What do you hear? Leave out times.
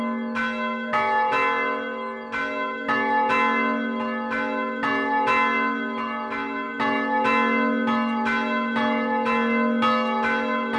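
Two swinging church bells ringing.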